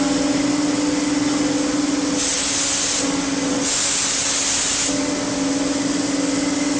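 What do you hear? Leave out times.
Multicam MG205 CNC router running, a steady machine hum on one unchanging pitch.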